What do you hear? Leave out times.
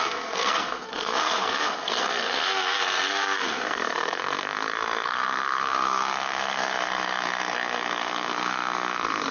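Toyan FS-L200 two-cylinder four-stroke nitro model engine in an RC car, revved in a quick string of short throttle blips.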